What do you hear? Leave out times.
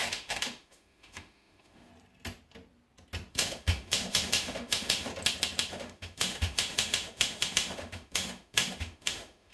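Olympia SM2 manual portable typewriter being typed on.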